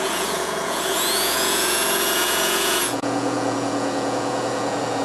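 Belt-driven electric motor and generator spinning, with a whine that rises in pitch as they speed up. About three seconds in the sound cuts to a steady lower hum of the rig running.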